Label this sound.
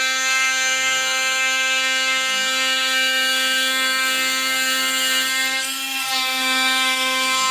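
router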